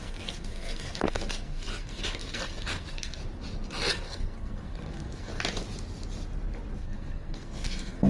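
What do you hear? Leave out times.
Adhesive vinyl contact paper rustling and crinkling as it is handled.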